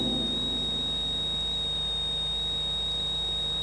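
Steady high-pitched electrical whine over a low mains hum: noise in the sound system or recording.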